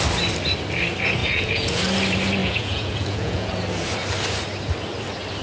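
Wind noise on the microphone, a steady low rumble, with small birds chirping repeatedly over the first couple of seconds and a single thump at the very start.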